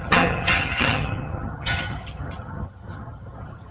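Brief rustling and scraping from a paper-streamer airflow test stick held against a ceiling supply diffuser, its streamers fluttering in the air the diffuser is blowing, which shows that the damper on that run is open. A few bursts come in the first two seconds, over a low steady rumble.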